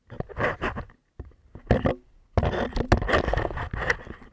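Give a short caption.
Close handling noise of the camera.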